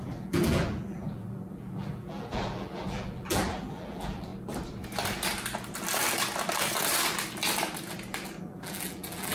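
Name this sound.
plastic packaging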